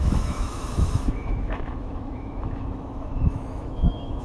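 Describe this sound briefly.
Metra bilevel commuter cars rolling slowly and drawing to a stop: a steady train rumble that fades, with wheel clicks and light squeal from the rails.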